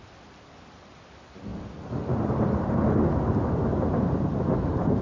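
Thunder from a lightning strike seen a few seconds earlier: light rain hiss at first, then about a second and a half in the thunder rolls in and keeps rumbling loudly.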